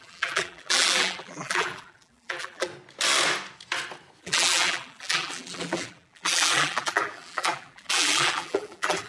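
Black+Decker cordless drill spinning a universal socket adapter in a series of short bursts, about one to two seconds apart, as it tightens the nuts holding a wobbly furniture leg.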